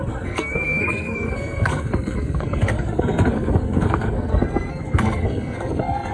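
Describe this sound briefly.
Alpine coaster sled running fast down its steel rail track, a steady rumble of wheels and rushing air with sharp clacks now and then. A few drawn-out high-pitched tones rise and fall over the rumble.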